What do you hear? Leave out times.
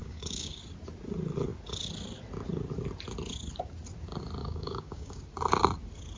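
Domestic cat purring steadily while its belly is rubbed.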